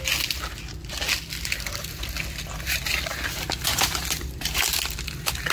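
Dry leaves and pineapple plant leaves rustling and crackling, with several sharp snaps in the second half.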